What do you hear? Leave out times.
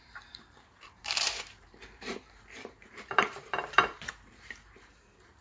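Biting into and chewing a slice of toast topped with mashed avocado, with short crunches now and then between quieter stretches of chewing.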